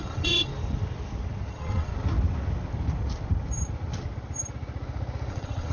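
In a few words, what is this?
vehicle horn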